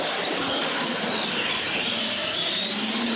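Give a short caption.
R/C monster trucks launching and racing on a concrete floor.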